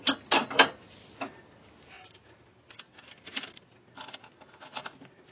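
Hand ratchet and metal tools clicking and clinking in short runs as the nut on a new front sway bar end link is run onto its stud.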